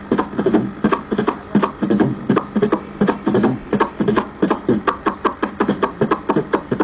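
Beatboxing: a man's mouth-made percussion into a handheld microphone, a fast, steady rhythm of sharp clicks and thumps, several to the second.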